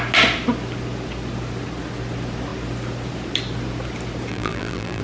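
A short plastic click of a drinking straw being moved in a lidded cup, then a quiet room with a steady low hum and one faint tick a few seconds later.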